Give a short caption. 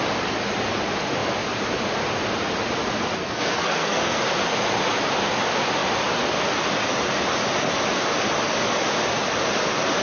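Waterfall.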